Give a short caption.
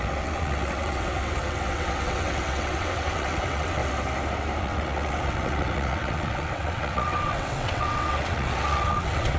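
A heavy earthmoving machine's engine running steadily.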